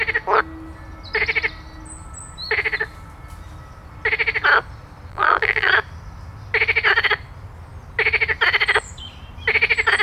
Sound effects > Animals
Frog pond - Albi Ruisseau des Causseles - MS 20250519
Frogs or toads in Albi Date : 2025 05 19 14h07 A MS raw audio converted to MS stereo from a Zoom H2n. Recorded in Albi. Next to a small pond at the very end of the eastern side of Ruisseau de Caussels. There's a sort of motorway to the East.
05, 2025, Zoom